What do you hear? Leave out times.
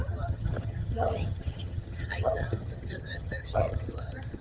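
Fox vocalizing in a few short, wavering whines scattered through the stretch.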